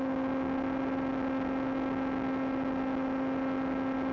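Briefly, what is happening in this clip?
Brushless electric motor of a Hobbyking AXN Floater Jet model plane running as a steady whine over hiss.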